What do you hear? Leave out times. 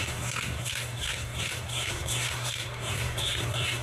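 Hand pepper grinder being twisted over a pan.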